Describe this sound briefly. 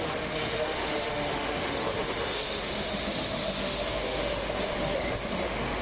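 Greater Anglia Class 321 electric multiple units, two coupled sets, running into the station platform to stop.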